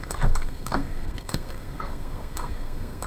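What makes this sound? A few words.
stylus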